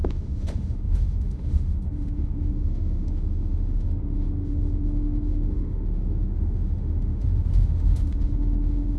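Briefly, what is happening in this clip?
Car driving through town, heard from inside the cabin: a steady low rumble of engine and tyre noise, with a faint engine tone that rises and falls as the car speeds up and slows.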